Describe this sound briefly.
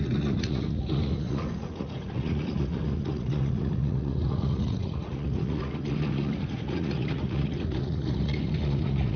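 A steady low engine hum under continuous wind and surf noise.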